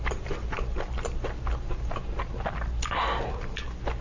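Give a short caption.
Close-miked chewing and biting of a mouthful of Vienna sausage and kimchi jjim, many small clicks.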